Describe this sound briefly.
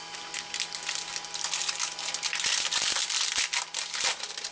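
Trading cards and their packaging being handled.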